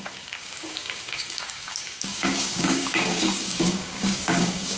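Chopped onions sizzling in hot oil in a clay pot. About two seconds in, the sizzle grows louder as a wooden spatula starts stirring, scraping against the clay in repeated strokes.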